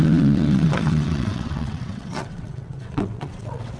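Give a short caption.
A pickup truck's engine running.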